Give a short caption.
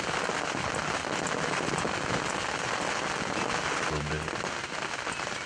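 Steady rain falling on a hunting ground blind's fabric, many separate drops tapping sharply over an even hiss.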